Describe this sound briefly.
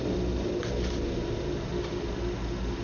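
Fine-tip Micron pen drawing a line on paper, faint, over a low steady hum.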